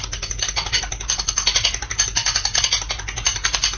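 An egg being beaten by hand in a small ceramic bowl: quick, steady clicking of the utensil against the bowl.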